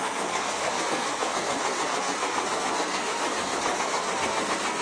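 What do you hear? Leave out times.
Continuous loud mechanical clatter and rattle, steady and unbroken, with no distinct tone.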